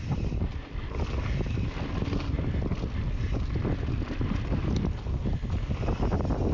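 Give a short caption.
Wind buffeting the microphone of a camera on a mountain bike moving at speed on a dirt flow trail, a steady low rumble broken by scattered knocks and rattles from the bike over the ground.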